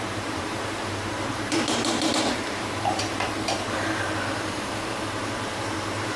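Wooden spatula knocked against a nonstick wok about five times in quick succession, then two or three lighter knocks a second later, over a steady low hum.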